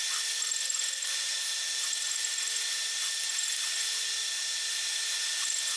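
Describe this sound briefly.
Steel flat-blade screwdriver tip being rubbed back and forth on abrasive paper to dress the blade, a scratchy rasp over a steady high-pitched whine, with two light knocks.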